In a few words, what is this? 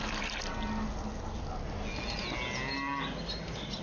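cow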